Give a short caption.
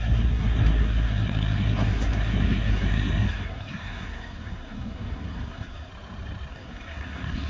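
Kubota tractor's diesel engine revving hard in repeated surges, with quieter running between them.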